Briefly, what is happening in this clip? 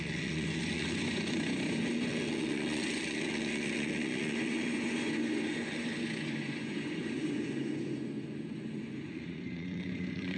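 MBB Bo 105 helicopter flying low and manoeuvring: the four-blade rotor and twin turbines make a steady mechanical noise whose engine tone shifts in pitch.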